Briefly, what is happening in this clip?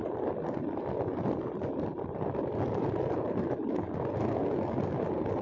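Steady noise of a vehicle driving along a paved road: engine and tyre noise mixed with wind, without any distinct events.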